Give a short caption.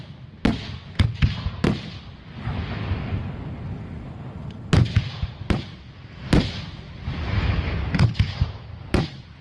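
Aerial fireworks shells bursting: about twenty sharp bangs in irregular clusters.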